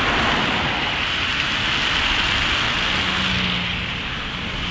Sound effects > Vehicles
Car00062552CarMultiplePassing
automobile, car, drive, field-recording, rainy, vehicle